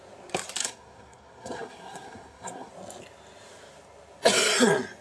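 A man coughing and clearing his sore throat, the loudest bout a little over four seconds in, with a falling rasp at its end.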